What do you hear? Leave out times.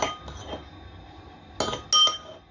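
A spoon clinking against dishware as a thick sauce is spooned and knocked off it, about half a dozen sharp, ringing clinks in small groups.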